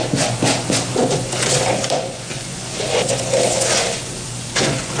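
A small blade scraping paint and a decal off the face of a satellite dish antenna, in quick scratchy strokes that thin out into faint scraping and handling. A couple of sharp, louder scrapes or knocks come near the end.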